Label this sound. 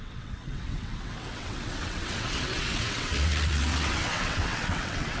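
tram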